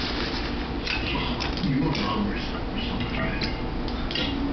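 Chewing, with scattered wet mouth clicks and smacks, and a sharper knock about four seconds in.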